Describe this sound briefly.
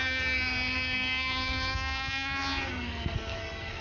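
Cox .049 Tee Dee two-stroke glow engine running flat out on a small model airplane in flight: a high, buzzing whine. Its pitch slowly rises and falls in waves as the plane moves overhead.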